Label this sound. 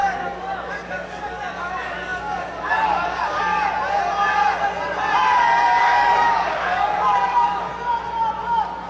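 crowd voices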